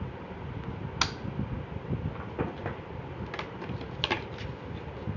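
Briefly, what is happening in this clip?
Hard plastic tricycle parts being handled and fitted by hand, giving scattered light clicks and knocks.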